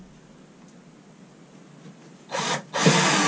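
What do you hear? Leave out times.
Cordless drill driving a 1¼-inch deck screw up through a 7/16-inch OSB ceiling panel into the wooden roof strapping.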